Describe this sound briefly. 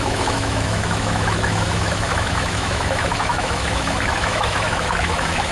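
Small woodland creek running over rocks: a steady rush and trickle of shallow water that grows gradually louder.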